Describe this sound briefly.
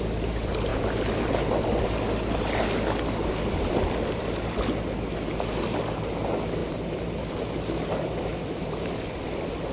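Sea wind buffeting the microphone and waves washing against a breakwater, with a low steady hum underneath and a few faint clicks.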